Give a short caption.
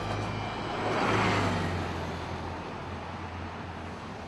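Street traffic: a car passes close by.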